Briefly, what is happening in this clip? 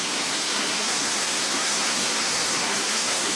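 Shallow river water rushing steadily over a stony bed, an even hiss.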